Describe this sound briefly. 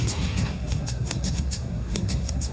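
Eight-and-a-half-inch straight grooming shears snipping through a Goldendoodle's thick curly coat.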